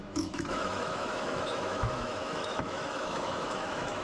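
Espresso grinder motor switching on about half a second in and running steadily, grinding coffee into a portafilter.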